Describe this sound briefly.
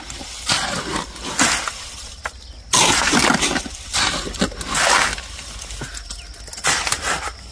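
Stones being handled.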